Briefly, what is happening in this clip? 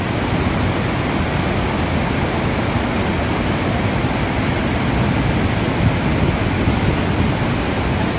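Rain-swollen stream rushing over boulders in white-water rapids: a loud, steady rush of water.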